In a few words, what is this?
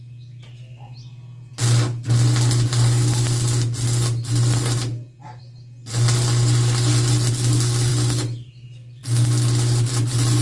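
welder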